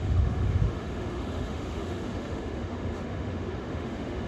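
Freight train wagons rolling past on the rails, a steady rumble and rattle of wheels and wagons, briefly louder and heavier in the first second.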